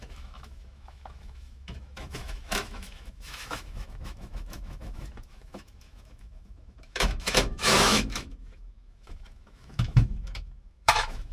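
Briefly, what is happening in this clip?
Irregular knocks, clicks and scraping of hand tools and plastic trim as the steering column and dashboard of an old Ford pickup are taken apart, with several louder scraping bursts along the way.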